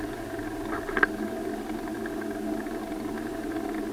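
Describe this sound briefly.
Steady rumble of a bicycle ride on brick paving, picked up by an SJ4000 action camera, with a few sharp knocks.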